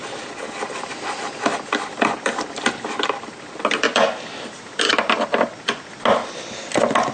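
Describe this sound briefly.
Scattered clicks and taps of a screwdriver working the screws out of a Husqvarna Rancher 455 chainsaw's plastic top cover, with small knocks of tool and hand against the plastic.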